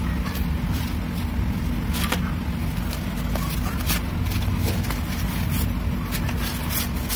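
Hands handling and flipping through a stack of postcard-sized picture cards: soft rustles and light clicks as the cards slide and tap against each other, one sharper click about two seconds in, over a steady low hum.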